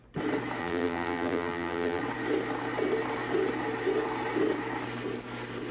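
Kafatek MC4 espresso grinder starting about a third of a second in and grinding coffee beans through its coarse pre-grinding conical burr and 71 mm conical burr set: a steady motor hum under a continuous grinding noise.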